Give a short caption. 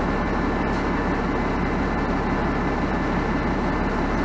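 Cabin noise of a 2017 Nova Bus LFS diesel city bus under way: a steady low engine and road rumble.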